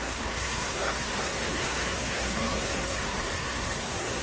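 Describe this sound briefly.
Car engine idling steadily.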